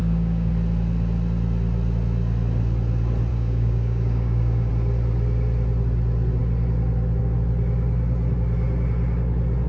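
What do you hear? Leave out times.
KTR700 diesel railcar's engine under power as the train pulls away from a station, heard on board.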